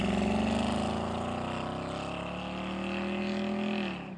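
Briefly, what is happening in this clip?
1970 Ford Bronco engine accelerating away.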